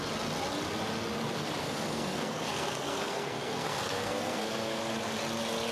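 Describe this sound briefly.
Several demolition derby cars' engines running and revving hard, their pitch rising and falling as the cars push and ram each other in the dirt arena.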